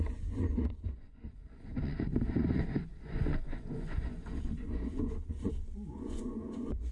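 Four-wheeler (ATV) engine running as the machine picks its way along a rough trail. The loudness rises and falls with the throttle, under a heavy low rumble.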